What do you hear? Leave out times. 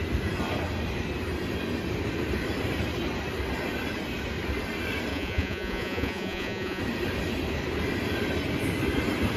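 Diesel freight train passing a grade crossing.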